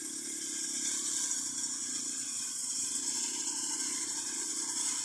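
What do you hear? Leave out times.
Small petrol engines of a walk-behind tracked brush cutter running steadily while it cuts through ferns and grass, a constant drone with a strong hiss.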